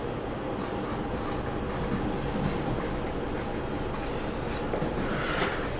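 Marker pen writing on a whiteboard: a series of faint, short scratchy strokes, with a brief louder hiss near the end.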